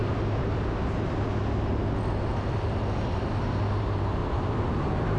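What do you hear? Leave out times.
Car driving through city traffic.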